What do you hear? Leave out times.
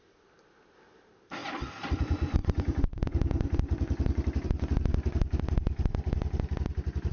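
A few quiet clicks and handling knocks.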